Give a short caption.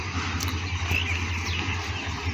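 Approaching diesel locomotive hauling a passenger train: a steady low engine drone that grows gradually louder as the train nears.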